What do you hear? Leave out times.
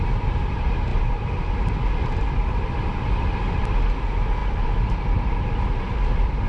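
Wind rushing over the microphone of a camera mounted on a road bike ridden at speed, mixed with the tyres rolling on asphalt, with a steady hum running through it.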